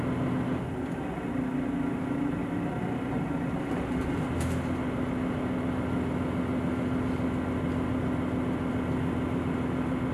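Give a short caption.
Diesel express railcar heard from inside the passenger cabin. The underfloor diesel engine runs at a steady idle.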